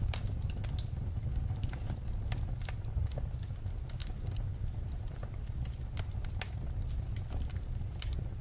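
Wood fire burning in a fireplace: irregular crackles and small pops from the burning logs over a low steady rumble, with one sharper pop near the end.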